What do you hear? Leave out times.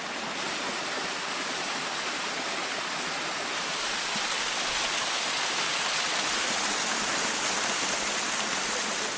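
Rushing river water cascading over rocks, a steady full hiss.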